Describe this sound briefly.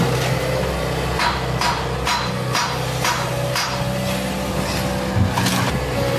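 JCB tracked excavator engine running steadily while its demolition grab breaks and shifts brick and concrete rubble, giving repeated sharp knocks and cracks.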